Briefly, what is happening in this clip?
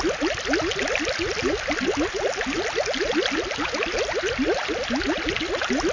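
Aquarium water bubbling.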